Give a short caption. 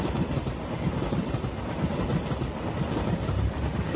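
JR Shikoku 2700 series diesel multiple-unit train passing close by, a heavy rumble with a running clickety-clack of wheels over rail joints.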